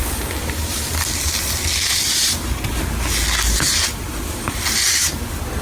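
Pet grooming brush being drawn through a cat's fur in short rustling strokes, two of them louder, about one and a half and four and a half seconds in. A single sharp click, the loudest sound, comes near the middle.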